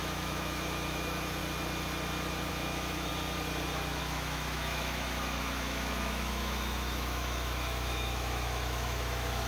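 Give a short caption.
Westinghouse WGen11500TFc tri-fuel portable generator running steadily inside a small shed. Its exhaust is carried outside through an extension pipe fitted to the muffler in place of the spark arrestor, and its tone shifts slightly a couple of times.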